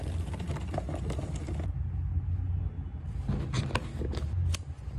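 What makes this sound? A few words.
pouring treats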